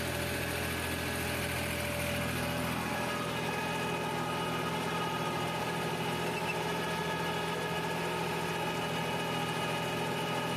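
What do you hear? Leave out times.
New Holland 3600-2 tractor's diesel engine running steadily while driving a rotavator through the soil.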